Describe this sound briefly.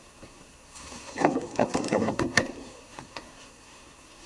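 White PVC drain pipe and fittings handled and dry-fitted together by hand: sharp plastic clicks and knocks.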